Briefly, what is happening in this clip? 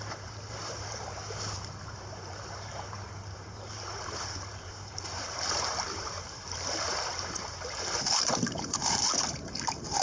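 A magnet-fishing magnet being hauled up out of the river beside a kayak.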